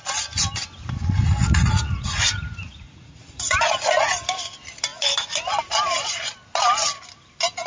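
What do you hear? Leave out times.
Metal spoon scraping and clinking against a metal cooking pot, in quick irregular strokes with a few pauses.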